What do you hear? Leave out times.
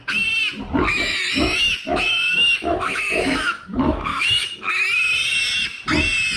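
A piglet squealing while it is held by its hind legs for castration.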